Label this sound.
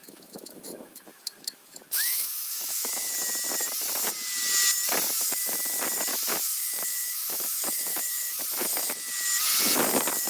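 angle grinder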